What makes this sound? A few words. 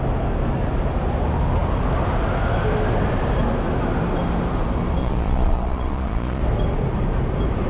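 siren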